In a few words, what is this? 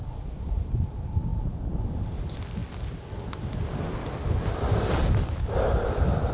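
wind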